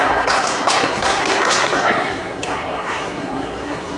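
A group of young girls shouting and talking over one another, with thumps and knocks in the first couple of seconds, the voices calming to chatter later.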